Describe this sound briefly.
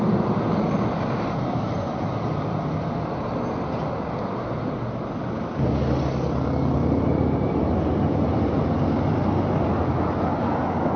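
City street traffic with trucks driving past, their diesel engines running.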